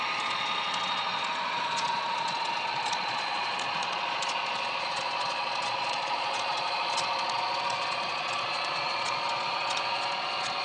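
Model freight train running past: small wagon wheels rolling over the track with scattered light clicks at rail joints, over the steady diesel engine sound of the locomotive's ESU LokSound 5 sound decoder playing through its speaker.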